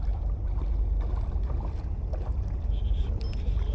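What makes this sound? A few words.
fish splashing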